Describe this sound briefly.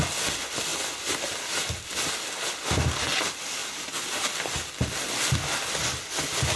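Plastic bubble wrap being pulled off and handled, crinkling and rustling continuously, with a few dull low knocks.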